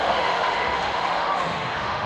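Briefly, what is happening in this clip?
A basketball dribbled and bouncing on a gym floor during a game, the thuds and shoe squeaks echoing in a large gym under the steady chatter of crowd voices.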